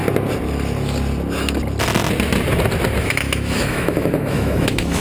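Gunfire in a firefight: several irregular sharp cracks of rifle shots.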